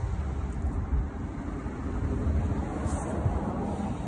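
Steady low rumble with an even hiss over it, and a short brief hiss about three seconds in.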